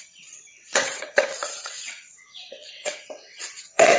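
Knocks and scrapes of a steel mixer-grinder jar being emptied of coarsely ground chana dal into a plastic bowl, with a louder knock about four seconds in.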